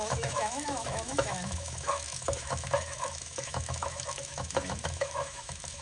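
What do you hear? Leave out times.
Chopped garlic sizzling in hot oil in a nonstick wok while a spatula stirs it, with many short scrapes and taps of the spatula against the pan over a steady hiss.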